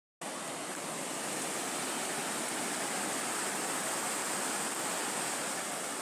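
Steady rush of water pouring over a small dam spillway and cascading down a rocky stream. It starts abruptly just under half a second in.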